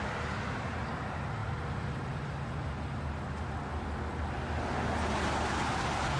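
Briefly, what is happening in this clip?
Cars driving past on a road.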